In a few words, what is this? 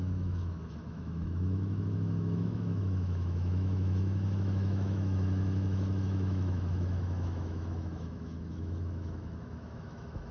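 truck engine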